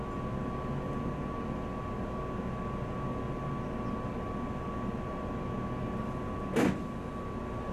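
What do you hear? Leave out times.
Inside an Izukyu 2100 series electric train carriage: a steady equipment hum with a constant high whine.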